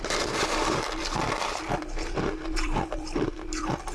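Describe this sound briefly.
Close-up crunching and chewing of frozen ice shavings taken from a spoon, many crisp crunches in quick, uneven succession, over a steady hum.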